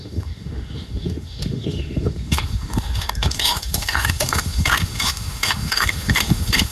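Metal kitchen utensils clinking and scraping, with sharp clinks starting about two seconds in and coming several times a second over a low rumble.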